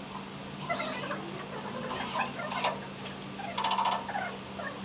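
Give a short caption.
Irregular clicks, scrapes and light metallic rattles as the steel wire ball-return track and screws are handled and fitted to a pool table's steel frame.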